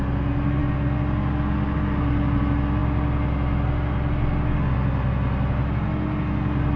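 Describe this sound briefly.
McCormick G135 Max tractor's diesel engine running steadily under load while ploughing, heard from inside the cab.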